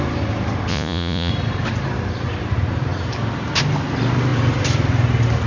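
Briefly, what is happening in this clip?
A small car drives slowly past at close range.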